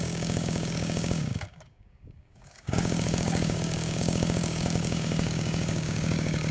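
Mitsubishi TL261 two-stroke brush-cutter engine running steadily at one speed. It dies away about one and a half seconds in, is back running a second or so later, and winds down again near the end.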